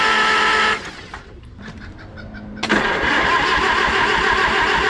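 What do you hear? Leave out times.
1957 Oliver Super 55 four-cylinder gas engine being started.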